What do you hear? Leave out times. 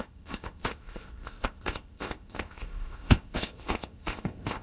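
A deck of cards being shuffled by hand.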